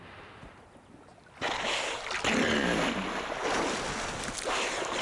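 Water rushing and splashing. The sound starts suddenly about one and a half seconds in after a quiet stretch and continues loud to the end.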